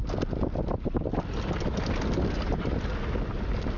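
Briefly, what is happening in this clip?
Mountain bike rolling fast down a loose dirt trail: tyres rumbling over the dirt and the bike knocking and rattling over bumps, with wind buffeting the microphone.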